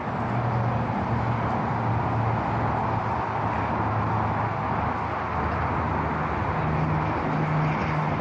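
Steady low hum of vehicle engines running, over a constant outdoor rumble. The hum's pitch steps up slightly about six and a half seconds in.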